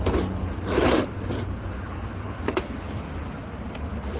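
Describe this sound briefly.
Hard plastic tool case being handled, turned over and opened: a few clicks and scrapes.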